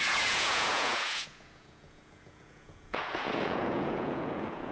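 High-power rocket motor firing at liftoff: a loud, hissing rush that starts suddenly and cuts off abruptly after about a second and a half. About three seconds in, a second, duller rush of rocket noise starts suddenly and slowly fades.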